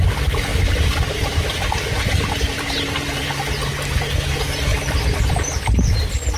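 Water steadily splashing and trickling into a garden koi pond from an outlet under a small bridge. Irregular low rumbles come and go, and a few faint bird chirps sound near the end.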